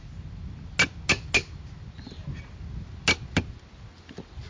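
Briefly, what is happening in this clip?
Kitchen knife chopping yardlong beans on a round wooden chopping block: sharp, irregular knocks, often in quick runs of two or three.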